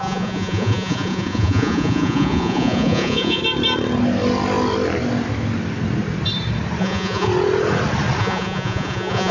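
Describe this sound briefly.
Street traffic.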